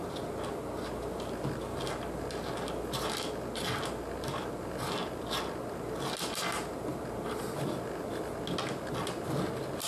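Tiny salvaged magnets ticking and scraping on a hard surface as fingertips nudge them, with a cluster of sharper clicks about six seconds in and one sharp click near the end as they snap together. Steady low room noise underneath.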